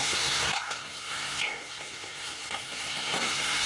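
Raw sliced steak sizzling as it goes onto a hot steel discada disc (cowboy wok) already frying pork and bacon, while a metal spatula stirs it, scraping and clinking sharply about four times.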